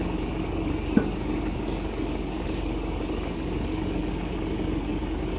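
Sewer suction-and-jetting machine running steadily with an even engine hum. A single sharp click comes about a second in.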